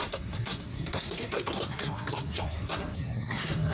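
Knife scraping the scales off a large fish on a wooden chopping block: a fast, irregular run of sharp scratching clicks.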